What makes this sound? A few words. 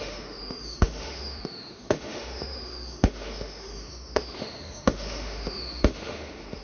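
fireworks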